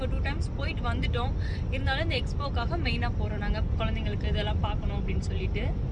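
Steady low rumble of road and engine noise inside a moving car's cabin, under a woman talking.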